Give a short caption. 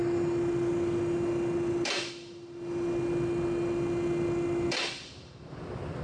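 Two-post vehicle lift raising a pickup truck.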